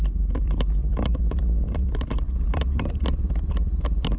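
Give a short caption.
4x4 Jeep descending a steep, rough dirt track: a constant heavy low rumble with frequent knocks and rattles as it jolts over stones and ruts.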